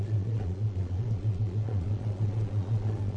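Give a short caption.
Steady low machine hum, with a few faint clicks over it.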